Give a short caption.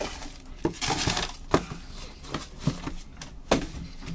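Irregular sharp clicks, taps and light clinks, with some crinkling, from card packaging and hard objects being handled on a table.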